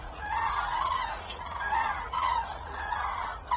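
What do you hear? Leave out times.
A large flock of common cranes calling: a dense chorus of many overlapping trumpeting calls.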